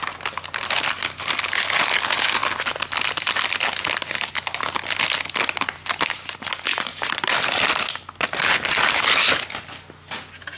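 Clear plastic bag crinkling and rustling as hands work a small network switch out of it, loudest shortly before it dies down near the end.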